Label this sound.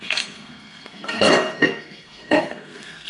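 power drill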